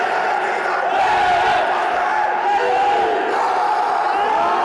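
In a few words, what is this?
team cheering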